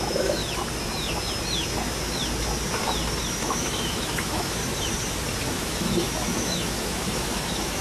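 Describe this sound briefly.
Small birds chirping in many quick falling notes over a steady high insect buzz, with a few brief low sounds now and then.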